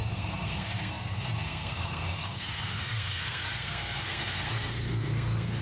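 Oxy-fuel gas torch flame hissing steadily against a steel exhaust pipe, getting louder about two seconds in, over a steady low hum.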